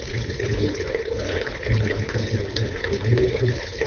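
Garden water fountain running, a steady trickle and splash of falling water.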